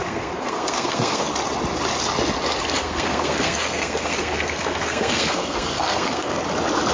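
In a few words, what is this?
stream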